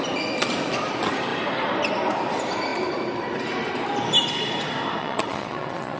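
Badminton rackets hitting a shuttlecock: a series of sharp strikes, the loudest a little before four and a half seconds in, with short squeaks of shoes on the wooden court floor. Behind them is a steady murmur of voices echoing in a large sports hall.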